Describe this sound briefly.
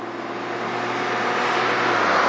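Daihatsu Atrai Wagon Custom Turbo RS kei van with a 660 cc turbocharged engine driving past.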